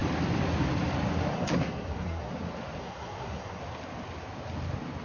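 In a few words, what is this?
truck hood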